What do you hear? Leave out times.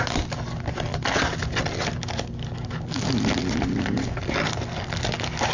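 Wrapping on a trading-card mini-box being torn and crinkled open, with many sharp crackles and rips.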